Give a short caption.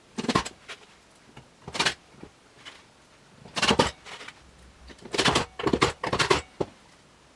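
Metal folding-leg brackets being handled on a plywood workbench: irregular clicks, clinks and knocks, with plastic packaging rustling.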